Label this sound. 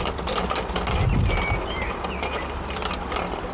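birds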